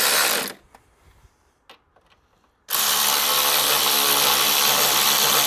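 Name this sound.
power drill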